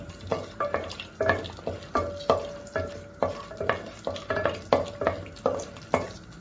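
Wooden spatula stirring whole spices frying in oil and ghee in a nonstick kadai: quick scraping knocks, about two or three a second, each making the pan ring briefly, over a light sizzle. The stirring stops near the end.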